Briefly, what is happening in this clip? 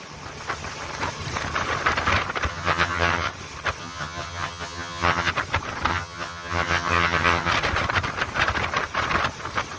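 Speedboat under way at speed: a steady engine hum beneath loud rushing wind and water spray along the hull.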